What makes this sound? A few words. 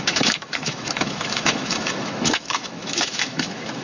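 knocks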